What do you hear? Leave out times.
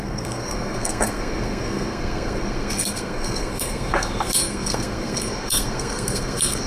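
A metal spoon mashing a boiled, peeled potato in a glass bowl.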